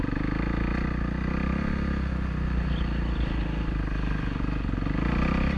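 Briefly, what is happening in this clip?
Trail bike engine running while being ridden. Its pitch rises and falls as the throttle is opened and eased, with a few sharper revs along the way.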